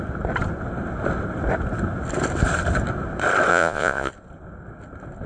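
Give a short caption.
Strong wind buffeting the microphone and the rush of rough sea around a racing yacht sailing hard, with a foul-weather jacket hood flapping against the microphone.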